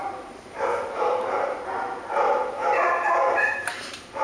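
Several dogs barking in repeated bouts, each lasting about a second.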